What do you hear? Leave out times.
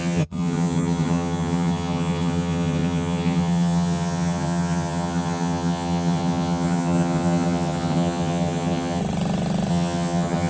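Small engine driving a roadside sugarcane juice crusher, running steadily.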